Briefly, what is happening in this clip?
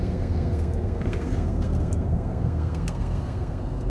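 Audi Q7 e-tron plug-in hybrid SUV being driven, heard from inside the cabin: a steady rumble of drivetrain and road noise.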